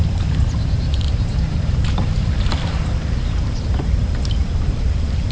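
Kayak drifting on river water, heard through a camera mounted on the kayak: a steady low rumble with a few faint clicks and taps about a second and a half to two and a half seconds in.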